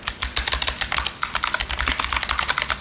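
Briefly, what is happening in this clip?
Fast typing on an ASUS TUF Gaming K3 mechanical keyboard with blue switches.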